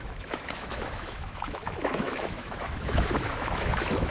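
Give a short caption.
Hooked bluefish thrashing and splashing at the water's surface as it is reeled in to the bank, with wind rumbling on the microphone.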